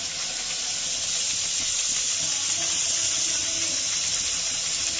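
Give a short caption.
Golgappa puris deep-frying in hot oil in a karahi.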